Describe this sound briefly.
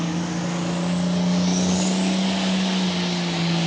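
Super Pro Farm pulling tractor's diesel engine making a pull.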